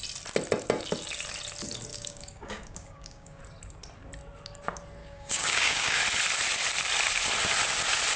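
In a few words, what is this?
frying fish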